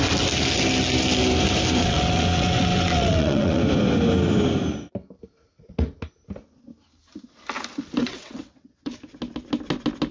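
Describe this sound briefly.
Shark Navigator upright vacuum running with a steady motor whine while crunching up debris.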